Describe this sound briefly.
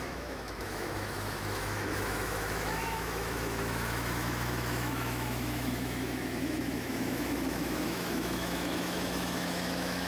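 Two diesel tractors, a Swaraj 960 and a Mahindra, running at high revs under heavy load as they pull against each other tail to tail in a tug-of-war.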